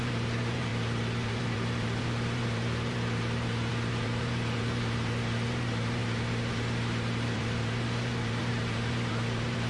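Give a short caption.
Light aerobatic aircraft's engine and propeller droning steadily, heard from inside the cockpit under its canopy, a deep even hum with a rushing hiss over it and no change in pitch.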